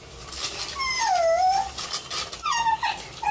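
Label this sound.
puppy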